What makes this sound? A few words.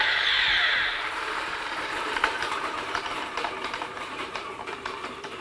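angle grinder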